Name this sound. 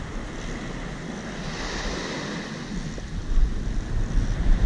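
ocean waves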